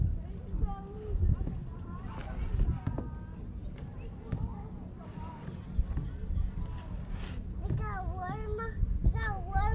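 Background voices of people talking, some of them high-pitched like children's, over a steady low rumble.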